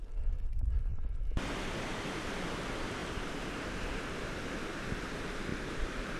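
Steady rush of falling water that starts abruptly about one and a half seconds in, after a low rumble with a few soft knocks.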